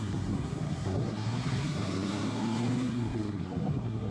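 1955 Chevy 210's small-block 400 V8 with headers running as the car drives past, the exhaust note climbing in pitch about halfway through as it pulls away under throttle.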